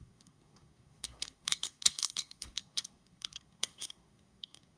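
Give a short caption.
A lock pick and tension wrench working in the keyway of a cheap stainless steel disc padlock as the pick is pushed and pulled under tension, giving irregular clusters of small metallic clicks and scratches with short pauses between.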